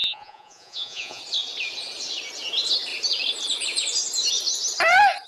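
Forest birdsong ambience: many birds chirping and twittering together over a faint hiss. Near the end comes a short call falling in pitch.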